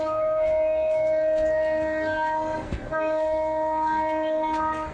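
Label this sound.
train horn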